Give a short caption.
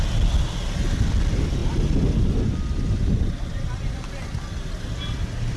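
Roadside street noise: motor traffic with a steady low rumble and indistinct voices in the background.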